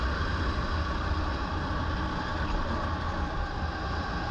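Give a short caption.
Rental go-kart's small engine running at racing speed, its pitch dipping and rising slightly with the throttle through the corners, over a steady low wind rumble on the onboard microphone.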